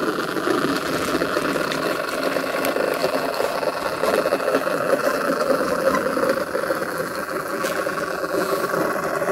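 Liliput H0-scale BR 45 model steam locomotive running along the track: the steady whir of its small electric motor and gearing with the rattle of wheels on rail. The model has a drive fault in which the tender wheels slip.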